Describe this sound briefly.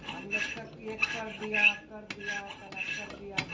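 Valve being lapped into the seat of a diesel engine cylinder head.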